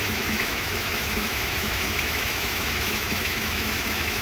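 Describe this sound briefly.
Heavy hurricane rain falling steadily on trees, plants and ground, with a low rumble underneath.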